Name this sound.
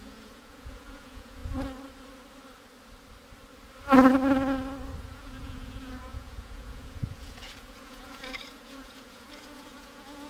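honeybee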